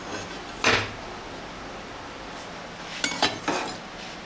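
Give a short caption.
A few scattered metal clinks and knocks.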